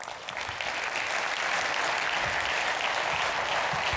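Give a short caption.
A large audience applauding.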